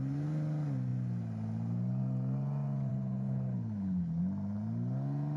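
Jeep Wrangler Rubicon engine revving up and held at high revs under load while trying to tow a stuck Lada Niva out of sand, its tyres spinning and throwing dirt. The revs ease off briefly about three-quarters of the way through, then climb again.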